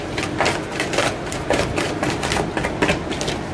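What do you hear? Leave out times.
Deck of oracle cards being shuffled by hand.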